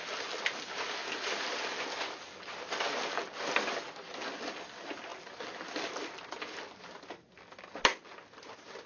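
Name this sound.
respirator hood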